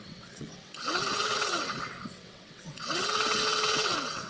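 Electric food processor (meat grinder) motor and chopping blade, with the bowl empty. It is pulsed twice, each time whirring up to speed, holding for about a second and winding back down.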